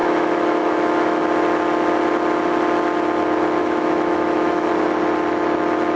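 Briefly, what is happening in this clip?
Small aircraft's engine running steadily in level flight, an even drone with no change in pitch or loudness.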